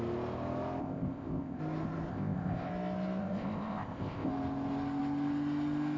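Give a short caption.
BMW E46 M3's S54 inline-six with a CSL intake airbox, headers and a custom tune, pulling hard under acceleration with its pitch rising steadily.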